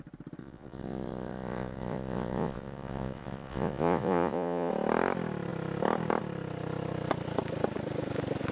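Small step-through motorcycle fitted with a homemade bamboo exhaust, riding up on a gravel road. The engine gets louder in the first second as it approaches, then revs up and eases off several times, its pitch rising and falling.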